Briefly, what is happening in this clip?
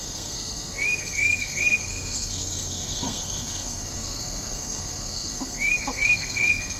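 Steady high-pitched insect chorus, like crickets, in woodland.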